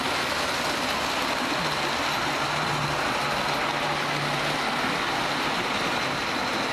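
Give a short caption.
G gauge model train running on its track, a steady mechanical rumble with a low hum that comes and goes several times.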